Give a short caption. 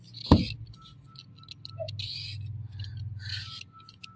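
Hand vegetable peeler scraping the skin off a cucumber in repeated short strokes.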